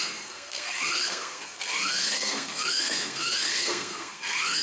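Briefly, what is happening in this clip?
Kyosho Mini-Z radio-controlled car's small electric motor and gears whining in a string of short rising sweeps as it speeds up and lets off around the track.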